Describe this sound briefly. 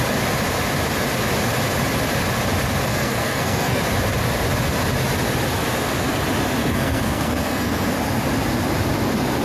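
Muddy floodwater rushing down a concrete channel and pouring over a ledge: a loud, steady rush of water.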